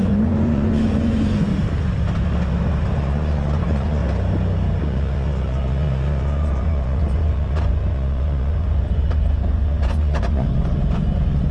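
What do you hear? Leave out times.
Polaris RZR side-by-side engine heard from inside the open cab while driving a dirt trail, over steady rumble. The engine climbs and drops in pitch several times as the throttle is pressed and let off.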